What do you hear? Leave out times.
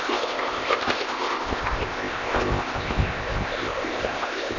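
Rushing stream water, a steady loud rush.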